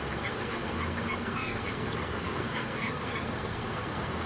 Soundscapes > Nature
Birds on the coast 5
Tascam DR-60 LOM Uši Pro (pair)
bird, birds, coast, field-recording, nature